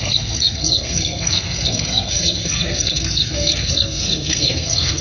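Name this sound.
bird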